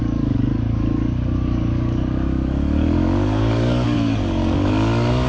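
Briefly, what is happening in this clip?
Yamaha 250cc four-stroke dirt bike engine being ridden hard, revving up and easing off again and again as the rider works the throttle and gears, so its pitch keeps rising and falling. It is heard close up through the bike-mounted camera.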